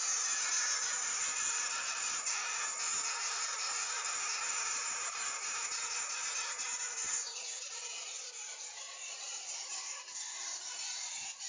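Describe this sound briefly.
ZVS-driven Tesla coil throwing continuous arcs.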